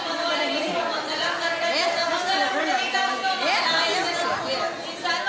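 Crowd chatter: many people talking at once in a large, echoing hall, their voices overlapping.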